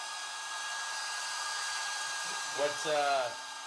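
A steady high whine over a rushing hiss, like a small electric motor running; a short vocal sound breaks in about three seconds in.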